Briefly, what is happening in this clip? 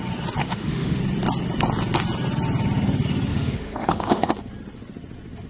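A car's engine runs low and steady as its tyre rolls over cucumbers on asphalt, crushing them with a few sharp cracks.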